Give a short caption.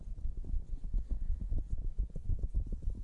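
Hands rubbing directly on the microphone for an ASMR ear trigger.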